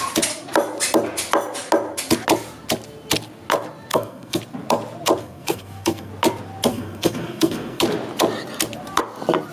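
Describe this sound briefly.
Wooden pestle pounding garlic, red chilies and shallots in a wooden mortar.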